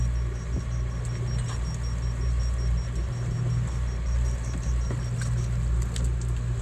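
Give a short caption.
A fishing boat's engine running with a steady low drone, heard from the deck, with scattered clicks and knocks.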